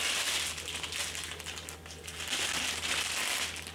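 Clear plastic wrapping crinkling as it is pulled and stripped off a new fishing rod, in two bursts: a short one within the first second and a louder one near the end.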